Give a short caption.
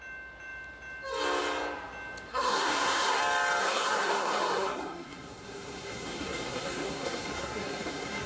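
Freight train's locomotive horn sounding for the grade crossing: a long blast, a short one and another long one, over the steady ringing of the crossing bell.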